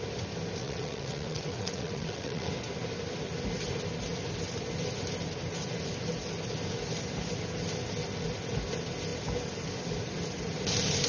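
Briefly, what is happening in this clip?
Chopped onion sizzling as it fries in a nonstick pan, over a steady low hum.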